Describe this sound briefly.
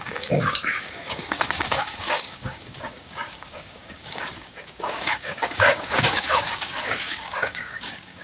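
Border collies moving about at close range: scattered short clicks and rustles of paws and footsteps.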